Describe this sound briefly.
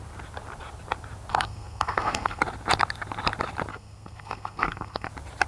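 Grass rustling and crackling against a hand-carried drone camera, with handling knocks and footsteps through long grass.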